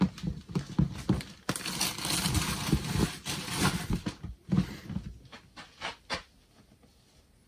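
Plastic mailing bag rustling and crinkling as T-shirts are handled and packed away, with a few sharp knocks and clicks, stopping about six and a half seconds in.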